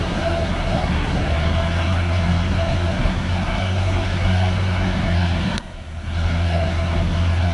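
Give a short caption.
Caterpillar 573C feller buncher running steadily with its saw head whining at a constant pitch.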